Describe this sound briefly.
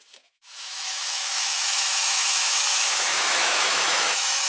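Clicks and knocks of handling.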